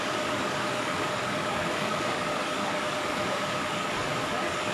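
Steady machine noise in a workshop: a motor running evenly with a hiss and a faint steady hum, unchanged throughout.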